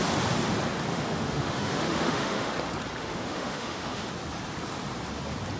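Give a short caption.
Sea waves breaking and washing over shoreline rocks.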